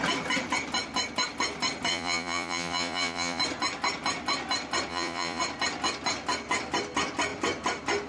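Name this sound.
hydraulic breaker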